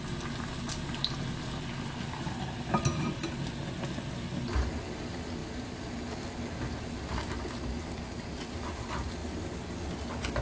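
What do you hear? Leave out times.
Food sizzling in hot oil on the stove, a steady hiss with scattered sharp clicks of metal tongs and wooden chopsticks against the pans.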